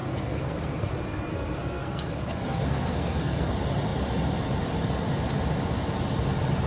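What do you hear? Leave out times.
The Cessna 208B Grand Caravan EX's Pratt & Whitney PT6A-140 turboprop and propeller, heard inside the cabin.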